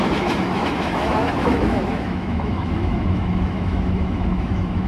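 Freight train's open-top wagons rolling past at speed, their wheels clicking rapidly over the rail joints. About two seconds in, the clatter fades as the end of the train goes by, leaving a steady low rumble.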